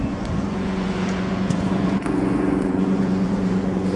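Helicopter passing overhead: a steady engine-and-rotor drone with a fast low beat, plus a few light clicks.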